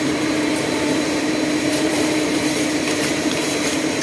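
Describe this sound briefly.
A steady machine hum holding one pitch over an even noise.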